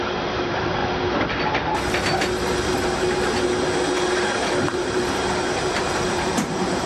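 Steady machinery noise: a constant low hum under a rattling mechanical drone.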